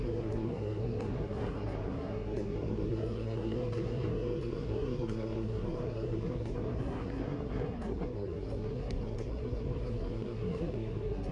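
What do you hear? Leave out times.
Motor scooter's engine running at a steady cruising speed, with wind rushing over the camera microphone.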